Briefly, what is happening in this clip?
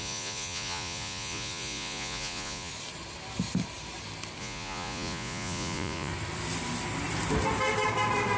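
Traffic running steadily.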